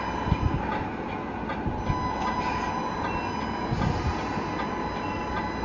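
Tamiya Scania RC tractor truck driving in reverse, its electric drivetrain giving a steady mechanical whine with a few low knocks.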